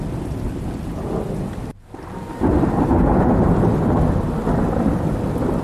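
Recorded rain ambience: steady rain that cuts out briefly about two seconds in, then comes back with a low thunder rumble that swells up and slowly dies away.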